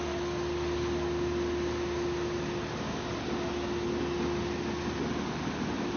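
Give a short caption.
Delfin Zefiro 75 three-phase industrial vacuum cleaner running steadily while its floor nozzle sucks up dust. It makes a loud, even rush of air over a constant hum.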